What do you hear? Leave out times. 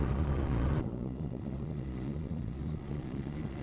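BMW F 850 GS parallel-twin engine running under way, its note shifting in pitch a few times as the throttle changes.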